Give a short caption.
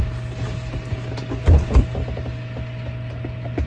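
Cardboard box being handled and opened: irregular knocks, taps and clicks, with a couple of longer scraping, rustling stretches, over a steady low hum.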